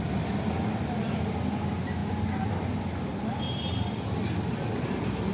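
Street ambience: a steady rumble of road traffic and passing vehicles, with faint voices.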